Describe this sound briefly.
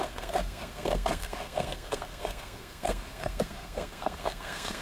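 Knife blade shaving thin curls down a split stick of dry wood, carving a feather stick for fire tinder.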